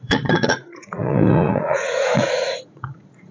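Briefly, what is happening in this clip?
A man eating makes loud throat and breath noises.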